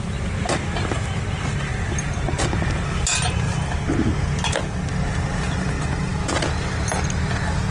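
Metal tools clinking against the bolts and fittings of a centrifugal water pump as it is mounted on a tubewell pipe: about six sharp clinks, a second or two apart, over a steady low hum.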